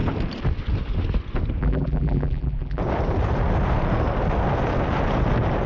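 Strong wind buffeting an action camera's microphone, a heavy low rumble with a few clicks. About three seconds in it changes abruptly to a steadier, fuller rush.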